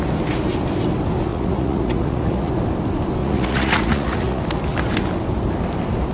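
A small bird sings twice, each time a short run of quick, high, descending notes. Under it, a few soft knocks come from a wooden stick digging into wet, muddy ground.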